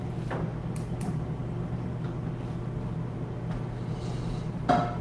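Steady low hum of kitchen appliances, with a few light clicks, then a sharp metallic clank with a brief ring near the end.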